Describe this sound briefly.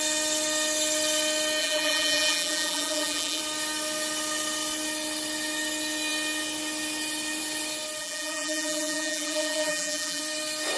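PrintNC CNC router spindle cutting 17 mm construction plywood with a 6 mm two-flute cutter on a roughing contour pass: a steady high-pitched whine of several tones over a hiss of air blowing from the coolant nozzle.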